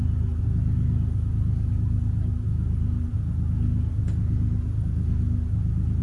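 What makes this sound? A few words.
engine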